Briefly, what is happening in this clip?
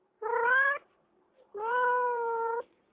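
Kitten mewing.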